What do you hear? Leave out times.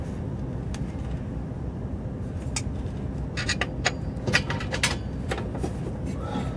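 Metal clinks and knocks of a stainless exhaust pipe and its nuts being handled and loosely fitted under a car.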